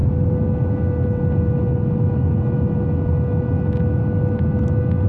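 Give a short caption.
Airbus A320 cabin noise on approach with flaps extended: a loud, steady rush of airflow and engine noise with a steady whine running through it.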